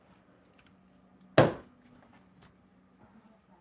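A single sharp knock about one and a half seconds in, a hard object set down on a kitchen counter, among a few faint clicks and handling noises over a faint low hum.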